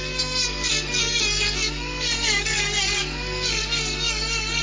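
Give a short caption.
Small handheld rotary carving tool with a burr grinding into wood, its whine dipping and wavering in pitch as the burr bites and eases off.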